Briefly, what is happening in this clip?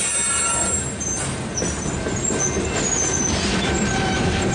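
Freight train covered hopper cars rolling past at close range: a steady rumble and clatter of steel wheels on the rails.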